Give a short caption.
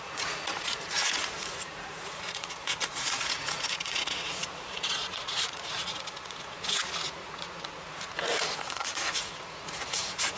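A square sheet of origami paper being folded by hand: irregular rustling and crinkling, with sharper crease snaps as the folds are pressed down.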